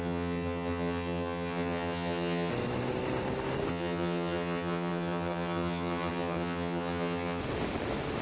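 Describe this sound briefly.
Motorcycle riding at road speed: a steady rush of wind on the microphone over the engine.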